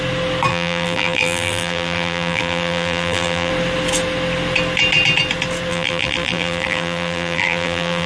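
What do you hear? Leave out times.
Stainless steel clinks and taps as soaked rice is put into a steel mixer-grinder jar: scattered quick clicks.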